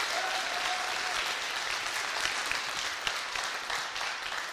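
Audience applauding, a crowd clapping steadily, with a held cheer above it for about the first second; the applause thins out near the end.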